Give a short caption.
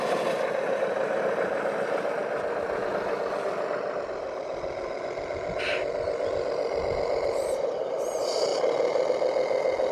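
Radio-controlled model truck running with a steady engine-like drone, its pitch shifting briefly a couple of times, with a few small clicks early on.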